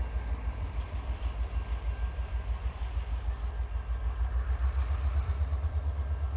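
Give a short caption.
Freight train passing on a curve: the diesel locomotives' engines.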